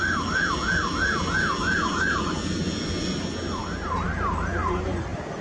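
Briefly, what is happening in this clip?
Airbus A350-900's Rolls-Royce Trent XWB engines at takeoff power.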